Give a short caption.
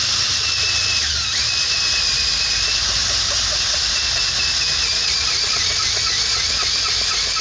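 Cordless drill turning a K-Brands multi-purpose auger bit down into hard, dry dirt: the motor whines under load with a wavering pitch.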